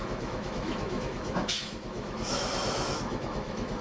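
Nagasaki Electric Tramway streetcar moving slowly, a steady low rumble of the car on its rails heard from inside, with a short hiss about one and a half seconds in and a longer high-pitched hiss just under a second later.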